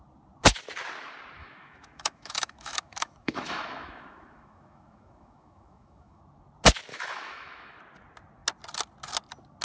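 Two suppressed shots from a bolt-action Mosin-Nagant rifle in 7.62x54R, about six seconds apart, each a sharp crack with a fading tail. After each shot comes a quick run of four or five metallic clicks as the bolt is worked. A softer swell of noise follows the clicks after the first shot.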